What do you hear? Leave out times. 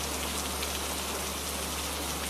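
Steady rainfall, an even hiss of drops with no breaks.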